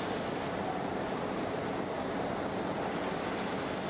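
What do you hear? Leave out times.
CNC shaping lathe turning a porcelain insulator blank: a loud, steady, even noise.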